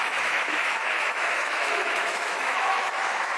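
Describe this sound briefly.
Steady din of a busy table tennis hall: the dense patter of many ping-pong balls striking tables and paddles on the surrounding tables, with faint voices mixed in.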